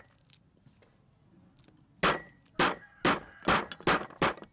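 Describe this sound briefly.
Heavy cleaver chopping lemongrass stalks on a thick round wooden chopping block.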